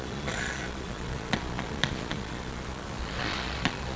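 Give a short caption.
Stylus tip tapping and stroking on an iPad Pro's glass screen while drawing: a scatter of separate clicks, with soft rubbing strokes between them.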